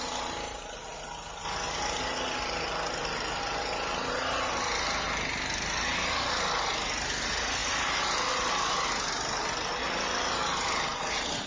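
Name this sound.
engine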